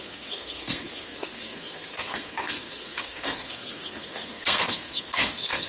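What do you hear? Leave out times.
Large knives chopping and splitting bamboo strips: irregular sharp knocks and cracks, sometimes in quick runs.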